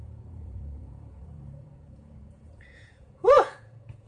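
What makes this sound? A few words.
human voice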